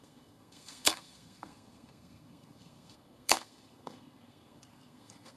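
Compound bow shot twice: two sharp snaps of the string and limbs on release, about two and a half seconds apart. Each is followed about half a second later by a faint knock.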